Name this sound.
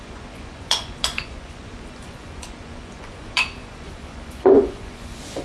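spoon and bowl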